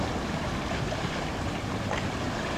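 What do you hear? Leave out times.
Water swishing and lapping around a wooden canoe on calm seawater, with scattered small clicks.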